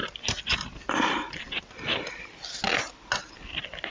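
Paper and greyboard being handled on a work table: irregular rustles and light scrapes, with one sharp tap about three seconds in.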